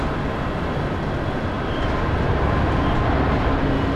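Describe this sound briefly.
Boeing 777-300ER's twin GE90-115B turbofans at takeoff thrust during the takeoff roll: a steady jet roar that grows louder as the airliner passes.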